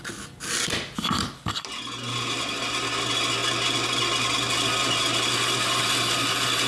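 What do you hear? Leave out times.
Drill press boring a 1 1/8-inch Forstner bit into a wooden board.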